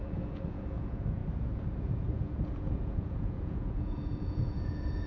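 Train moving through the station: a steady low rumble with faint steady whining tones. About three and a half seconds in, higher whining tones join for a couple of seconds.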